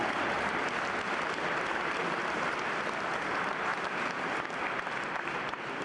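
Audience applauding: dense clapping that eases off slightly near the end.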